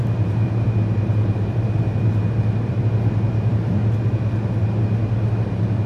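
Steady low mechanical hum with a faint, thin high whine above it.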